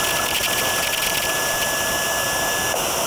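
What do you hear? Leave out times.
NOAA 18 weather satellite's APT signal heard through an FM receiver.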